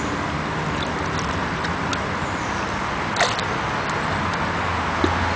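Steady open-air background hiss with a single sharp click about three seconds in and a fainter one near the end.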